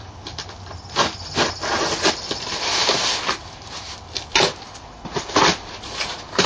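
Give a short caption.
Cardboard shipping box being opened by hand: rustling and scraping of cardboard and packing tape, with a series of sharp clicks and knocks as the flaps are worked loose.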